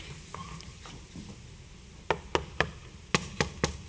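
Knocking on a wooden stage-set door: three quick knocks, then three more knocked back in answer about half a second later.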